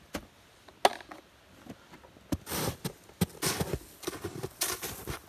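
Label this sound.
footsteps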